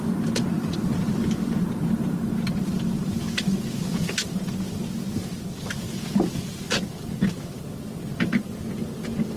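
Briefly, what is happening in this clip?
A car driving slowly, heard from inside the cabin: a steady low road and engine hum.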